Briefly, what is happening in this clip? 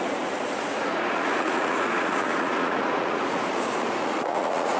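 Steady rushing noise of a curling ice hall.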